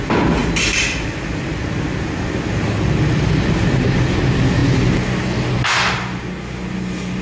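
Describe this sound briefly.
Butcher's cleaver chopping meat on a thick wooden chopping block: irregular sharp chops, several in quick runs.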